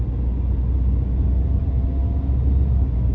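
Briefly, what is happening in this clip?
Low, steady rumble of a car's road and engine noise heard from inside the cabin while driving.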